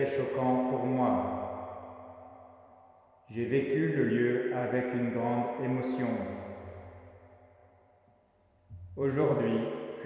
Mettray, France - Cistern
Into a huge plastic cistern, I explain slowly the place history. As I especially like cistern and objetcs like that, I often speak into, in aim to play with the reverb effect. I'm absolutely not use with the plastic object, in fact here it's an agricultural fiberglass object. This one has a special tube and metal feeling. As it's quite sharp, it's not necessarily the one I prefer.